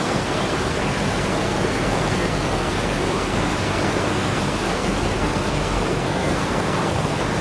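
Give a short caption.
Steady rushing noise of a river tour boat under way, with a low, even drone beneath it.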